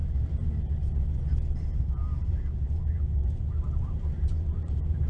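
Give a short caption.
Mercedes-Benz diesel coach engine droning steadily at cruising speed, heard from inside the passenger cabin together with the road rumble of the moving bus. Faint voices come and go in the background.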